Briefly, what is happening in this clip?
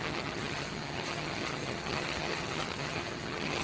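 Water rushing and splashing past the hull of a moving ferry boat, mixed with wind buffeting the microphone: a steady noise that holds at one level throughout.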